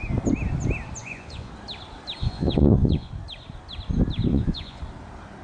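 A songbird singing two runs of short downslurred whistled notes, about five slower ones and then about eight quicker ones, stopping about four and a half seconds in. Under it, gusty wind rumbles on the microphone and is the loudest sound.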